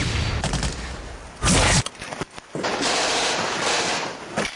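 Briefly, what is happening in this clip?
Battle gunfire: bursts of automatic fire mixed with single rifle shots, dense and loud throughout, with a few brief shouts.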